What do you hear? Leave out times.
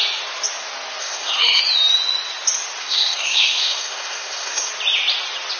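A steady, high-pitched insect trill, typical of crickets.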